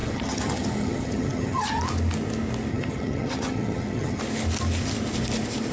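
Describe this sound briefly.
Young kitten mewing.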